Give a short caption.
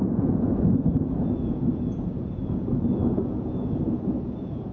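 Thunder from a dry thunderstorm.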